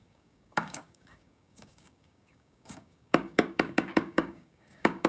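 Light tapping as a rubber stamp is inked: one soft knock about half a second in, then a quick run of about eight taps, some seven a second, a little after the middle, and one more just before the end.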